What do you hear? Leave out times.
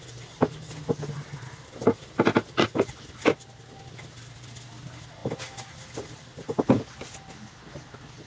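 Wooden rolling pin and hands working cracker dough on a floured pastry mat.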